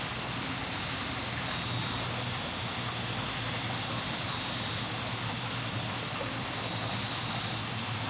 Costa Rica 4 - Waterfall Stream Insects
ambiance, costa-rica, summer, central-america, stream, field-recording, waterfall, insects, nature